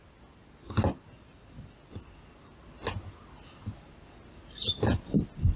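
Sharp clicks of a computer mouse and keyboard: single clicks about a second in and about three seconds in, then several clicks in quick succession near the end.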